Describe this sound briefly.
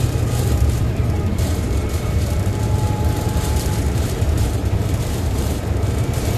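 Inside a city bus travelling at speed: a steady low drone of engine and drivetrain, mixed with road and wind noise.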